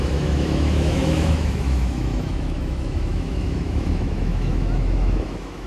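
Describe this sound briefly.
Engine and road noise of a diesel elf minibus, heard from inside the cab while it drives, with a steady low rumble.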